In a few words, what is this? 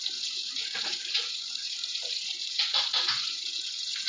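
boiling water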